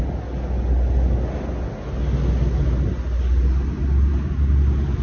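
Sea water rushing and churning between a boat's hull and a container ship's hull as the boat runs alongside, over a steady low rumble from the boat's engine and wind on the microphone.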